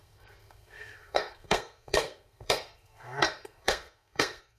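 Heavy hammer striking metal, about eight blows roughly two a second starting about a second in, each with a brief metallic ring: pounding on a rusted-on wheel hub to drive it off the brush cutter's axle.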